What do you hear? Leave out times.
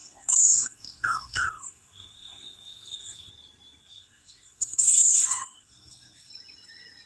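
A bird chirping over and over.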